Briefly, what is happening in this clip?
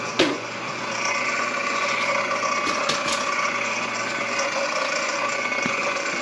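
Electric drain-cleaning machine running steadily, its spinning cable rattling and clicking as it works into a drain line clogged with grease.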